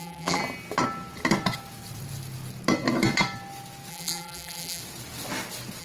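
Tongs clinking against a metal pressure-cooker inner pot as chicken pieces are put in. There are about eight sharp clinks, each with a short ring, in the first four and a half seconds, then quieter handling.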